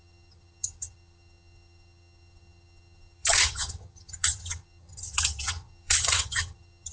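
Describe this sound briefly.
Thick slime being squeezed and kneaded by hand, giving irregular sticky crackles and squelches.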